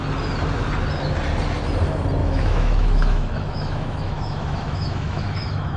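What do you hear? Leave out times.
A vehicle engine idling steadily.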